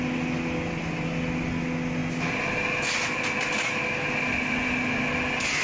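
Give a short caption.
Plastic injection moulding machinery running with a steady hum.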